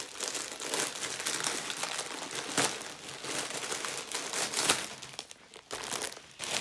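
Plastic mailer bag and the clear plastic bag inside it crinkling and rustling as they are pulled open and handled, with sharp crackles and a short lull before the last crackles.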